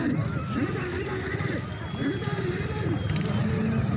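Voices of a crowd of spectators, with men calling out in long rising-and-falling shouts over a steady low rumble.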